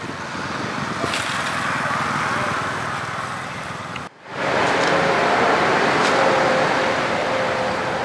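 Steady outdoor rushing noise, of the kind distant road traffic makes, that swells and fades. It breaks off abruptly about four seconds in, then comes back louder with a faint low hum.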